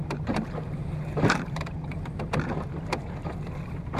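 Water slapping and splashing against the wooden hull of a Venetian rowing boat under way, with short sharp knocks now and then, the strongest about one and a half seconds in, over a steady low hum.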